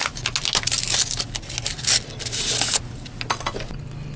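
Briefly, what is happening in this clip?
Close-up eating sounds: spoons clinking and scraping on the dishes, and a spoonful of soft tofu stew with rice being eaten.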